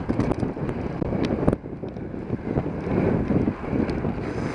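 Wind buffeting the microphone while riding a road bike at speed, a rough uneven rush strongest in the low range, with a few sharp clicks about a half and one and a half seconds in.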